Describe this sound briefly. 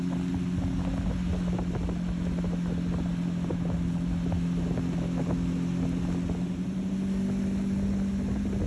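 Lamborghini Aventador's V12 running at a steady cruise.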